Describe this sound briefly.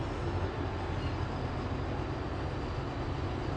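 Jet airliner engines rumbling steadily at a distance, an even low roar with no clear pitch.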